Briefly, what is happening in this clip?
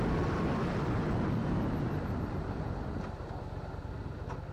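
A vehicle driving on an open road.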